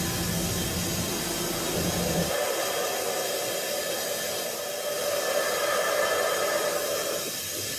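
Mazak Variaxis i-800T five-axis machining centre milling the teeth of a large bevel gear: a steady hissing whir of the spindle and cutting tool, without pause.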